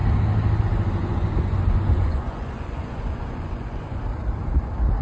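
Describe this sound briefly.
Heavy truck engines running with road noise.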